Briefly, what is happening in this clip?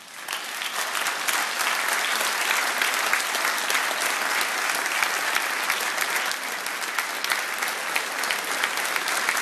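Audience applauding.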